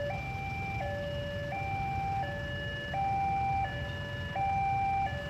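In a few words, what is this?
crossing alarm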